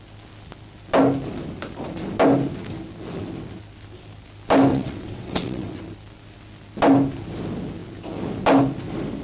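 Hammer blows on a wooden pit prop during timbering of a mine gallery: five heavy strikes, one every second or two, each dying away quickly, over a low steady hum.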